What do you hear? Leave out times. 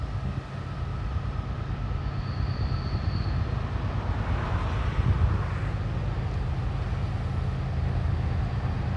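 Diesel locomotives of an approaching BNSF freight train, a low rumble growing steadily louder as the train nears.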